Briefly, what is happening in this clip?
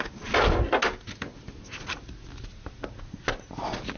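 Handling sounds from assembling a 4moms Mamaroo baby rocker: irregular clicks and knocks of its plastic frame parts, with rustling of the fabric seat cover in between.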